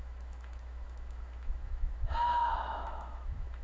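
Scattered faint clicks of a computer keyboard and mouse. About two seconds in comes a short, breathy sound. A steady low hum runs underneath.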